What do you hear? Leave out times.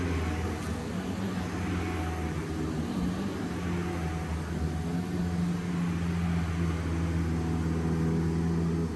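Shark NZ850UKT corded upright vacuum cleaner running steadily during floor cleaning, a continuous motor hum with airflow noise.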